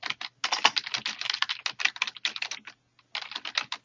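Typing on a computer keyboard: a fast, uneven run of keystrokes with a brief pause about three seconds in.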